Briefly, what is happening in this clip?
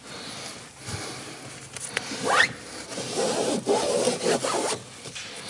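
Microfibre cloth rubbing over a plastic car door trim panel in irregular wiping strokes.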